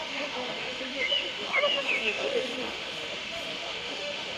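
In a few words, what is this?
train horn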